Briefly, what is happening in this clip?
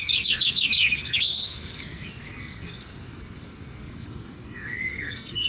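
Birds singing.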